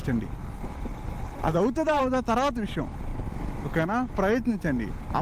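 Steady low engine and wind rumble from a motorcycle under way, under a man's voice talking in short stretches with pauses between them.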